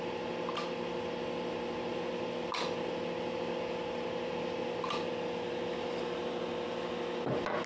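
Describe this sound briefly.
Steady electrical hum and fan noise from a Heathkit SB-220 linear amplifier running a 3-500Z tube, with several light clicks and knocks scattered through it.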